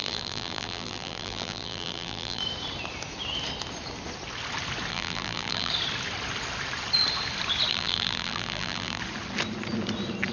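A brook running steadily, with small birds chirping in short high calls over it. A low droning tone comes in near the end.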